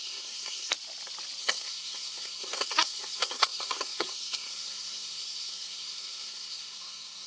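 Steady high-pitched insect chorus, with a run of sharp clicks and ticks about a half to four and a half seconds in.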